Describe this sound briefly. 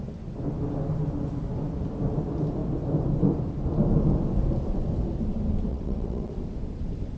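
Long roll of thunder over falling rain.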